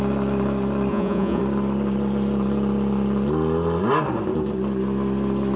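A 2008 Honda CBR600RR's inline four-cylinder engine idling loudly on its bare header with the stock exhaust removed. A little past halfway the throttle is blipped once and the pitch rises and falls back to a steady idle. The engine cuts off right at the end.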